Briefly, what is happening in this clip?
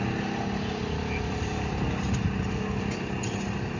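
Steady rumble of an idling vehicle engine close by, with faint voices in the background.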